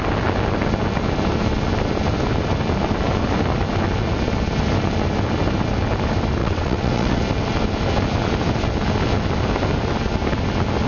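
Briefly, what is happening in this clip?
Quadcopter drone's electric motors and propellers whirring steadily, heard through its on-board camera.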